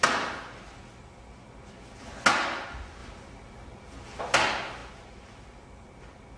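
Three sharp impacts about two seconds apart, each echoing briefly: body contact in a side-kick defence drill, the kick patted aside and a counter-hit landing.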